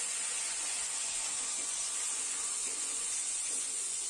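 Boneless chicken pieces sizzling steadily in a hot aluminium kadai as they fry with a little soy sauce, with a spatula stirring them near the end.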